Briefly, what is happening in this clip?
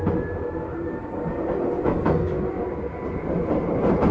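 Izukyu 8000 series electric train running along the line: a steady rolling rumble with a constant hum and repeated sharp clicks of the wheels over rail joints.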